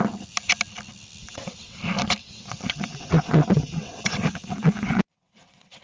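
Irregular knocks and bumps of a hand-held camera being moved around aboard a small fiberglass boat, over a rough rumble of wind and water. The sound cuts off abruptly a little after four and a half seconds in and comes back much quieter.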